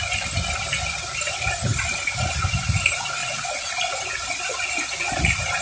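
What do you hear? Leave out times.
Fountain jets spraying and splashing down into the basin in a steady rush, with irregular low rumbles.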